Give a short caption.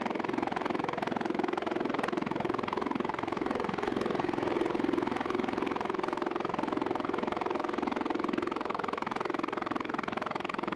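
Agusta-Bell 412 rescue helicopter hovering close by, its rotors and turbines running steadily with a rapid, even rotor beat.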